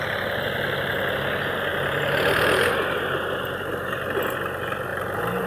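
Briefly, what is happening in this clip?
Diesel engine of a Caterpillar MS070-2 hydraulic excavator running steadily while it digs.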